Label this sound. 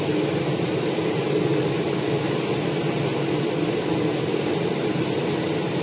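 range hood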